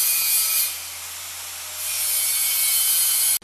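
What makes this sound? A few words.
welding arc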